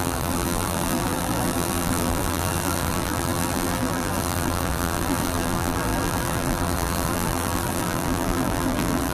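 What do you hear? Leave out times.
Amtrak passenger train running on the rail, a steady rumble and rush of wheel and track noise heard inside the last car.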